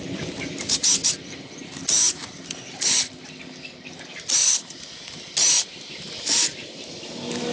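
Cordless impact wrench run in seven short bursts of about a third of a second each, spinning fasteners off the front wheel hub of a 1995 Mitsubishi Montero.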